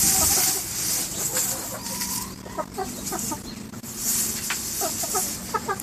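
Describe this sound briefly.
A hen clucking in short, scattered notes while it forages in dry rice straw, with the straw rustling in bursts of hiss.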